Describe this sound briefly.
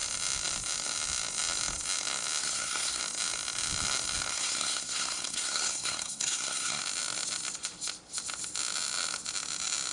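Wire-feed welder arc, laying a weld on a patch repair.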